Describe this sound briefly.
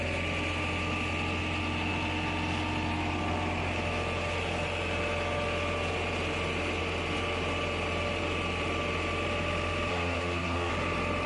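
Hitachi EX120 hydraulic excavator's diesel engine running steadily, heard up close from the machine.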